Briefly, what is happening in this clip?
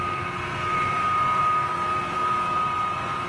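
Erema RM160E plastic recycling and pelletizing line running: a loud, steady industrial hum with a high-pitched whine held on one note and a few fainter tones above and below it.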